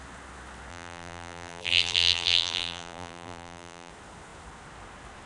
Recording of a bat screeching in a nearby tree late at night; faint cars can be heard in the distance.
Recorded using a BP4025 microphone and ZOOM F6 floating-point recorder.
Scream, Alien, Screech